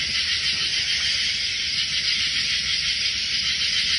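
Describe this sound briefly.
Katydids stridulating at night: a steady, high-pitched chorus with a fine, even pulsing texture.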